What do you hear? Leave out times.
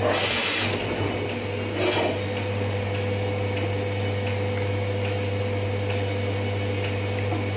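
Electric meat slicer running with a steady hum while its rotating blade shaves slices off half-frozen beef.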